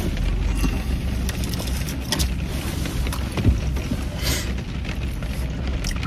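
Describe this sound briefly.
Low steady hum inside a car cabin, with scattered soft clicks and rustles of eating.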